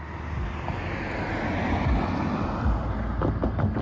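A car driving past and away, its tyre and engine noise swelling and then holding.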